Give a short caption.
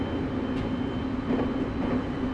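JR 701 series electric train running, heard from inside the car: a steady rumble of wheels on rail with a few sharp rail-joint clicks.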